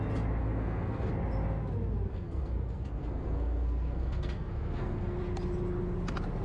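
Small ferry's engine running with a low, steady drone; its pitch drops about one and a half seconds in, then holds level, with scattered clicks and knocks on top.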